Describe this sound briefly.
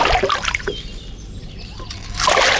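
A hooked smallmouth bass thrashing and splashing at the water's surface beside the boat, in three bursts.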